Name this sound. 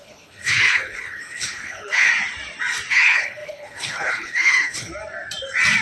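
crow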